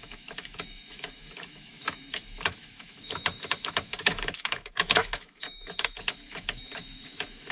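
Irregular small clicks and rattles as the key is worked in a Chevy Silverado's steering-column ignition lock, with the key ring jingling.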